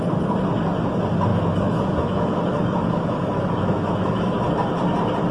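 A steady mechanical hum, like a motor running, with a faint held tone and no sudden sounds.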